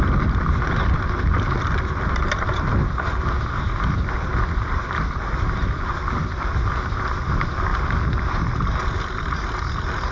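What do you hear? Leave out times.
Mountain bike riding over a dirt forest trail: steady tyre rumble with scattered knocks and rattles from the bike over bumps, and wind buffeting the microphone.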